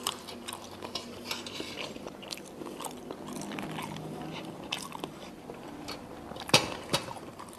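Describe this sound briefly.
Close-miked eating of mie ayam toppings, a meatball and a chicken foot: chewing and biting with sharp, irregular clicks and smacks scattered through.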